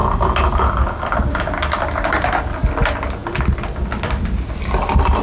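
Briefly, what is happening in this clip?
Blended cucumber juice poured from a glass jug into a tall glass over ice cubes: a steady pouring hiss with the ice clicking and crackling against the glass.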